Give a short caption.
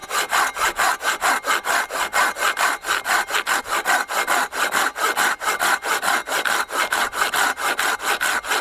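Silky BigBoy 2000 folding pull saw, its 14-inch blade cutting a three-inch log in quick, even back-and-forth strokes that bite mainly on the pull stroke.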